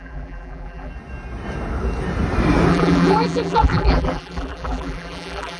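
Amtrak Hiawatha passenger train, a Siemens Charger diesel locomotive with three coaches, passing close by at speed. Its rumble and rail noise build to a peak about halfway through, then ease to a steadier rolling noise as the coaches go by.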